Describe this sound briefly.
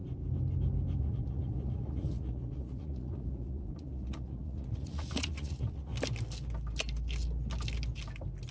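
A car driving slowly over a rough dirt track, heard from inside the cabin.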